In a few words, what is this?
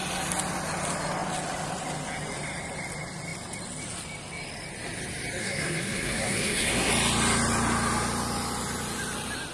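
traffic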